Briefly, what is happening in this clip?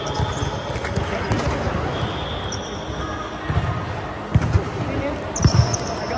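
Volleyballs being struck by hands and forearms in a large echoing gym: irregular sharp slaps.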